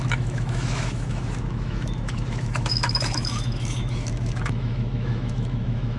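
A passing cargo barge's diesel engine droning steadily, low and with a regular pulse, with scattered light clicks over it.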